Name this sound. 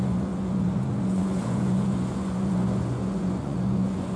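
ship engine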